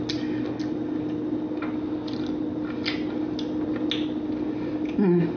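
Close-miked chewing of fries with sauce: soft wet mouth clicks and smacks about once a second. A short hum falling in pitch comes about four and a half seconds in.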